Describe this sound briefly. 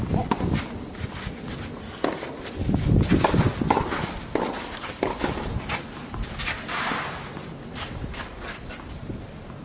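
Outdoor tennis-court ambience: several gusts of low rumble buffet the microphone, with scattered short clicks and taps and players' footsteps on the court.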